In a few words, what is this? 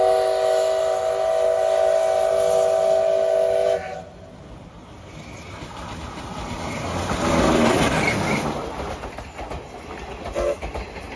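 steam train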